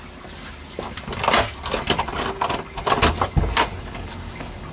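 A door being unlocked and opened: one sharp latch click about one and a half seconds in, then a run of smaller clicks and knocks from the lock and handle.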